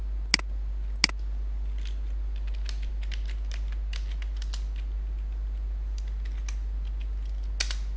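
Typing on a computer keyboard: a run of light, irregular key clicks, with two sharper, louder clicks about half a second in. A steady low hum runs underneath.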